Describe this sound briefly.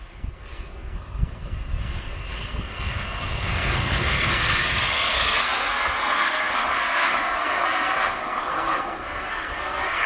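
RC model jet's turbine engine flying past.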